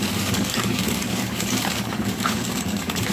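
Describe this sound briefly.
Thick egusi soup simmering in a pot, with irregular soft pops and bubbling over a steady low hum.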